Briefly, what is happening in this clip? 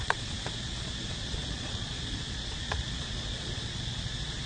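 Steady high-pitched drone of insects, over a low rumble of background noise.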